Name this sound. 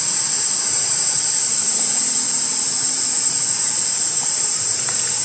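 insects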